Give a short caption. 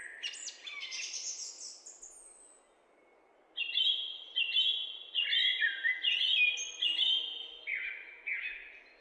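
Songbirds singing: rapid, varied high-pitched phrases and trills, one after another.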